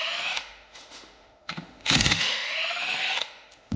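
Cordless impact driver backing out bolts around a T5 transmission's input shaft. The first run ends just after the start; about two seconds in, a second run opens with a short burst of rapid hammering, then turns to a rising whine as the bolt spins free. A single clunk follows near the end.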